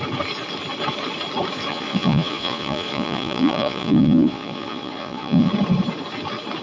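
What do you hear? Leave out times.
Flexwing microlight trike's engine and pusher propeller droning steadily in level cruise flight. Over it, irregular short low thumps of wind buffeting the microphone.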